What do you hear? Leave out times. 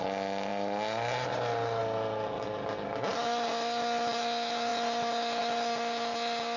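Two World Rally Cars doing launch-control starts one after the other: a Toyota Yaris WRC.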